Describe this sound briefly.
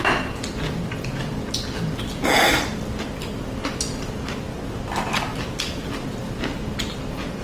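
Table sounds of eating steamed king crab: three sharp clicks of a pick and utensils against crab shell and plates.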